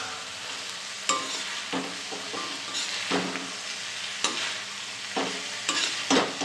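Metal spatula scraping and clinking against a metal kadai as fried idli pieces are tossed through onion, capsicum and sauce, over a steady sizzle of frying. The strokes come unevenly, about once or twice a second.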